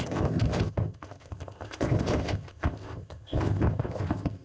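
Dishwasher hoses, a ribbed plastic drain hose and a braided steel water line, dragged through a hole in a cabinet wall, rasping and rubbing against the edge in about three loud pulls.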